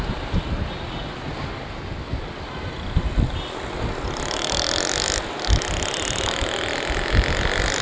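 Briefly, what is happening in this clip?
A Yamaha 125 cc single-cylinder motorcycle being ridden in traffic, heard from a camera mounted on the bike: the engine running under wind buffeting on the microphone.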